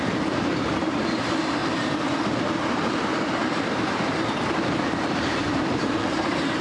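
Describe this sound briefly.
Double-stack intermodal freight cars rolling past: a steady, loud rolling noise of steel wheels on the rails, with a constant low hum underneath.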